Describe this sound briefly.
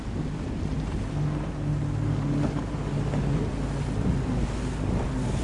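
Wind buffeting the microphone over rushing water.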